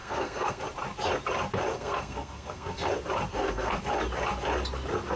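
A metal fibreglass laminating roller rolling back and forth over resin-wetted fibreglass cloth, a quick, uneven run of short rubbing strokes. The rolling presses the resin through the cloth and works out air bubbles.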